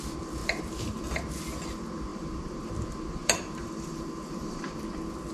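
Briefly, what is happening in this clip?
A metal knife and fork cutting a soft, syrupy pancake on a ceramic plate: a series of light clinks and soft squishing.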